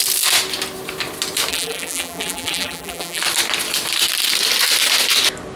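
Thin plastic wrapping being torn and peeled off a phone box by hand, crinkling and crackling, heaviest at the start and again from about three and a half seconds in.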